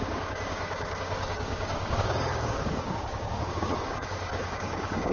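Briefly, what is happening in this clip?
Honda Deauville's V-twin motorcycle engine running at low speed over a rough lane, with wind rush on the microphone.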